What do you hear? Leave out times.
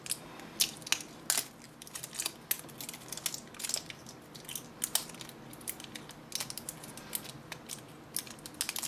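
AAA batteries and hard plastic being handled: a run of small clicks, taps and crackles.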